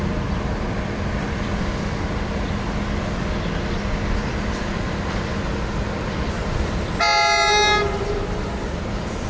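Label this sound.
train horn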